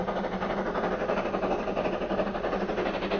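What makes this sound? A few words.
steam locomotive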